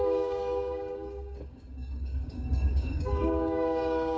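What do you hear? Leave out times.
Multi-chime air horn of a Great Lakes Central Railroad diesel locomotive sounding as the train approaches.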